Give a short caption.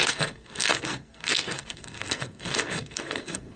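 Clear putty loaded with foam beads being squeezed, folded and pressed by hand, giving dense irregular crackles and crinkles as the beads shift and pop in the sticky putty.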